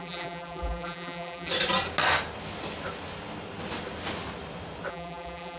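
A kitchen knife knocking lightly on a cutting board as a chocolate garnish is broken into pieces: a few soft clicks, with one sharp click about two seconds in.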